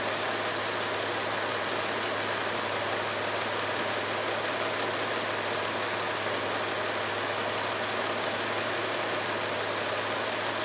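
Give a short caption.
2000 Audi A6's 2.8-litre V6 idling steadily, warmed up, with an even hum.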